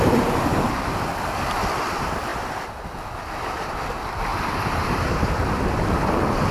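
Hard wind blowing on the microphone, over small sea waves washing onto a gravelly shore.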